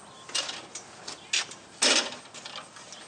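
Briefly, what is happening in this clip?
Folding metal step ladder clattering as it is pulled out of a storage compartment and unfolded: a handful of separate knocks and clanks.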